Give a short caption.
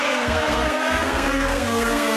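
Drag-racing cars accelerating hard down the strip, their engines revving loud, the pitch climbing and dropping several times as they run through the gears.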